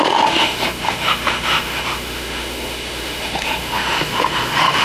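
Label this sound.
dog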